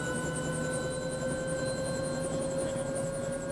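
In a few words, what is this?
helicopter engine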